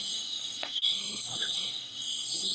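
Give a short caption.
Crickets chirping faintly in the background as a steady high trill, with a few faint clicks scattered through it.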